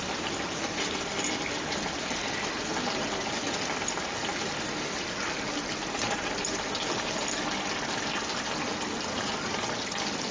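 Thin yogurt fish gravy simmering in a kadai: a faint steady bubbling with scattered small pops and spits.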